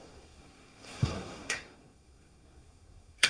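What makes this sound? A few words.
clicks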